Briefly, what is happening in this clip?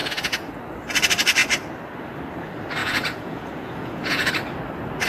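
Eurasian magpie chattering.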